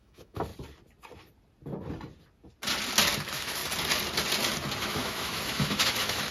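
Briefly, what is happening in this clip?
A few soft handling knocks.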